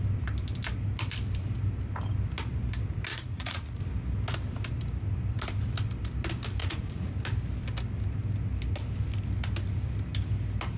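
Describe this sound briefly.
Plastic display bezel of a Dell Inspiron laptop being pried off by hand: irregular sharp clicks and snaps as its clips release, over a low steady hum.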